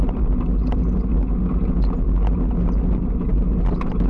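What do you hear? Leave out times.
Bicycle riding over a rough, rutted dirt track, picked up by a bike-mounted action camera: a steady loud low rumble with frequent short rattling knocks as the bike jolts over the bumps.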